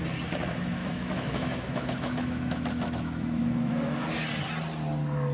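Performance cars accelerating hard past the listener, engines revving with a rush of exhaust noise that peaks about four and a half seconds in, then the pitch drops as they go by.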